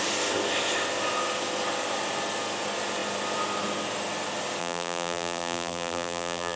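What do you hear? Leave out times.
Wood-Mizer LT70 band sawmill running steadily as its saw head makes a pass along a log cant, an even machine rush with a low hum under it.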